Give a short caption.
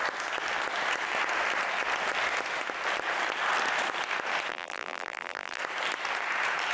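Audience applauding.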